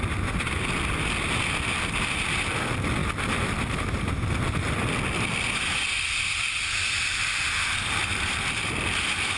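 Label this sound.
wind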